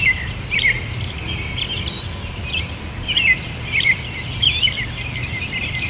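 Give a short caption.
Many small birds chirping and twittering in quick, overlapping calls over a steady low rumble.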